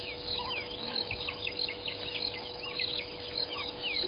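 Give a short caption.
Dense chorus of insects and birds chirping in the bush, many short high chirps overlapping, with a steady hum underneath and a lower call now and then.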